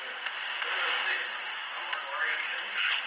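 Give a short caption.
Thin, hissy sound from a church sound system, with faint, indistinct voices and a few small clicks.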